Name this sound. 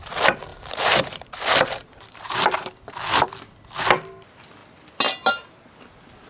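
knife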